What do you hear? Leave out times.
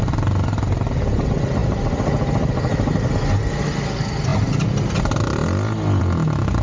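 Motorcycle engine running in slow stop-and-go city traffic, its pitch repeatedly rising and falling, with other traffic around it.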